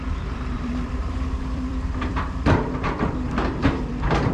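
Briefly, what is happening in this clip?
Caterpillar tracked excavator's diesel engine running steadily as the machine works the dirt.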